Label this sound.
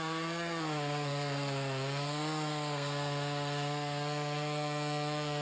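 chainsaw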